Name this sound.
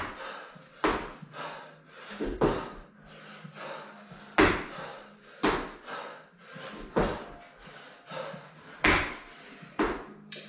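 burpees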